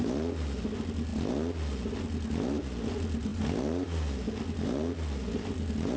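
Caterham Seven's Vauxhall four-cylinder engine revving up again and again, its pitch climbing and dropping back roughly once a second.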